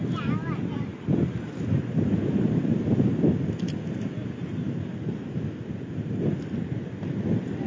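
Wind buffeting the phone's microphone: a rumbling noise that rises and falls in gusts. A brief voice is heard about half a second in.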